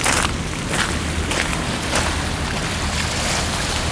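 Footsteps crunching on gravel, several in a row about 0.6 s apart, over the steady rush of a fast-flowing flooded river.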